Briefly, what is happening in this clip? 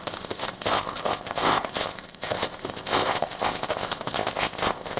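Foil trading-card pack wrapper being torn open and crinkled in the hands.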